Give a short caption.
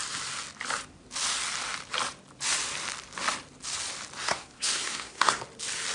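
Hands squeezing, pressing and kneading slime and foam beads, making irregular crackling, crunchy pops and sticky clicks.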